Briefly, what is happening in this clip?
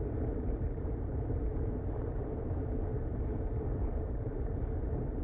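Steady low rumble of wind buffeting the camera microphone on a bicycle ridden at speed, with some tyre and road noise under it.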